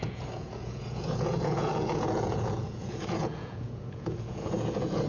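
A large compass scribing a circle on a plywood panel, its point scraping softly across the wood as it is swept around. The scraping is loudest in the middle stretch, over a faint steady low hum.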